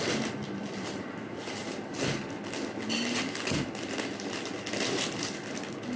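Clear plastic wrapping on folded suit fabric crinkling and rustling as it is handled and pressed flat, with a few sharp taps of hands on the packet, the loudest about three and a half seconds in.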